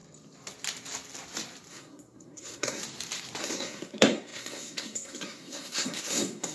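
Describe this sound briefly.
Small dog rummaging in a plastic shopping bag, the plastic crinkling and rustling in irregular bursts.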